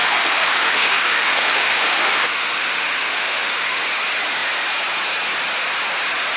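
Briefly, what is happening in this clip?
Lockheed Martin F-35B's Pratt & Whitney F135 jet engine at high thrust in hover for a vertical landing.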